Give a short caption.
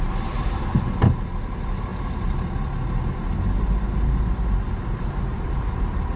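Articulated city bus idling alongside in stopped traffic, a steady low engine drone.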